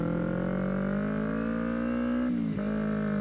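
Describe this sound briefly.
Kawasaki Ninja 250R's parallel-twin engine idling steadily.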